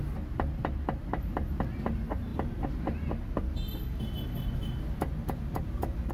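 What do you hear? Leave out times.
Heavy meat cleaver chopping roast crispy pork belly and BBQ pork on a wooden chopping block.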